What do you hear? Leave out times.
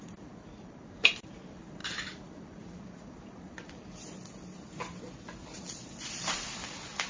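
Omelette cooking in a non-stick frying pan on a gas burner.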